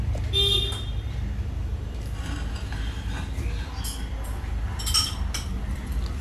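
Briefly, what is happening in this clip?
Marinated chicken breast laid into a hot, oiled non-stick grill pan.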